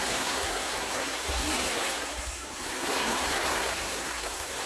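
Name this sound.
lake waves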